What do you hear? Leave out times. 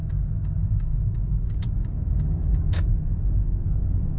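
Steady road and tyre rumble inside a 2017 Toyota Prius cabin while driving.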